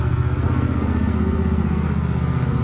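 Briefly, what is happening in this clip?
John Deere riding lawn mower's small engine running as the mower drives up, steadily growing louder.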